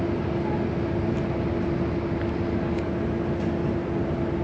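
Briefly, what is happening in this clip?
Interior of a stationary city bus: the idling diesel engine and air conditioning give a steady hum with a constant drone.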